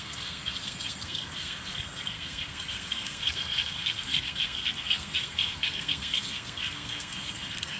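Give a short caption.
Rural outdoor ambience: a steady, high-pitched chorus of calling animals pulsing rapidly, over a low rumble, with a few faint clicks.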